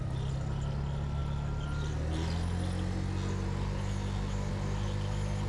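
Cruiser-style motorcycle engine running steadily at low revs as the bike rides slowly through a turn.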